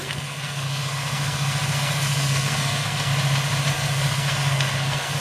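Combine harvester running in a wheat field: a steady, loud engine drone with the mechanical rattle and whirr of the machine working, a little louder in the middle.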